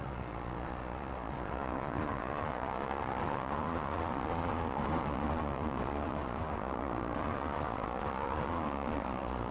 博愛里, Chenggong Township - the bus stop
The weather is very hot, Next to the bus stop, Traffic Sound, Small village
Zoom H2n MS +XY